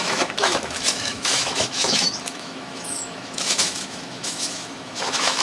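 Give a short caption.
Unboxing noises from a cordless stick vacuum's packaging: a cardboard box being opened and the vacuum lifted out of polystyrene foam inserts and a plastic bag, with a run of short scrapes, taps and rustles.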